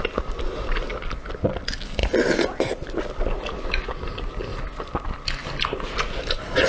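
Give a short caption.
Close-miked eating of braised sheep's head.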